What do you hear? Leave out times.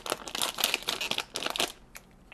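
Foil blind bag crinkling as it is torn open by hand.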